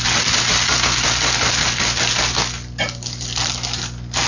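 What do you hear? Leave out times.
Plastic zipper bag crinkling as it is handled with chicken and seasoned flour inside.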